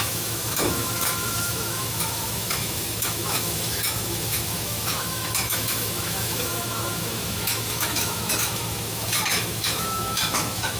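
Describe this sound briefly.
Food sizzling on a flat-top teppan griddle, with frequent sharp clicks and scrapes of metal spatulas against the hot steel. A steady low hum runs underneath.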